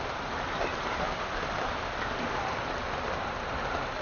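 Steady rain falling: an even, soft hiss with no distinct drops or breaks.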